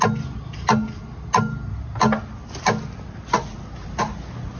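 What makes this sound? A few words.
flasher relay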